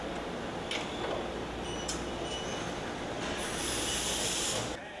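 Engine assembly plant machinery: a steady mechanical rumble and hum, with sharp clicks about one and two seconds in and a high hiss lasting about a second from around three and a half seconds. The rumble drops off near the end.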